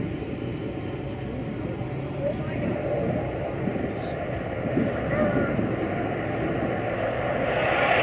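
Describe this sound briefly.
Twin General Electric J79 turbojets of an F-4 Phantom on a low flyby: jet noise building as it approaches.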